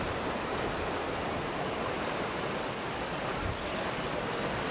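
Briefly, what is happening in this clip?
Fast-flowing Ganges river water churning in turbulent waves and breaking against the stone embankment: a steady, unbroken rush of water.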